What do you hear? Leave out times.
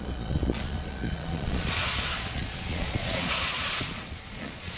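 B1A steam locomotive's exhaust chuffing slowly at low speed.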